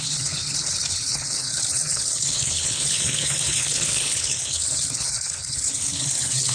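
Steady rush of water running from a tap, with a faint low hum underneath.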